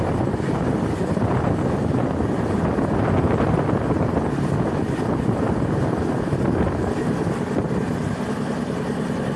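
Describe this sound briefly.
Steady running noise of a passenger train moving at speed, heard loud from an open doorway: wheels on the rails and air rushing past.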